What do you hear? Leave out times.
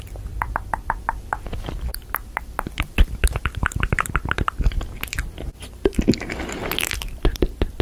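Tongue clicking close up on a condenser microphone.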